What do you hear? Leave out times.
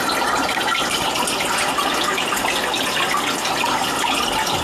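Water trickling and bubbling steadily, a continuous wash of small splashes with no single event standing out.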